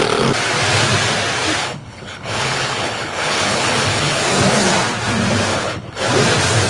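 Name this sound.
wood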